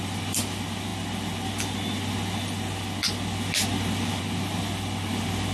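Handling of a plastic toy capsule and its packaging: a few sharp clicks over a faint steady low hum, the loudest two about half a second apart around three and a half seconds in.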